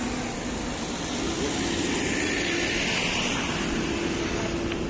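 Motorcycle engine running as the bike passes on a rough road, over steady road noise.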